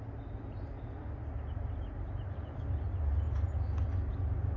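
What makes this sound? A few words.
diesel locomotive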